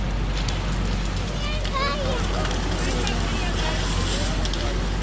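A house fully engulfed in flames, burning with a steady crackling and popping.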